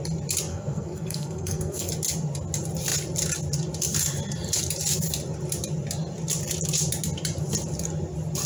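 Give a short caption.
Raw fish fillets being turned over on crinkling aluminium foil with a plastic fork and fingers: irregular small crackles, taps and wet slaps. A steady low hum runs underneath.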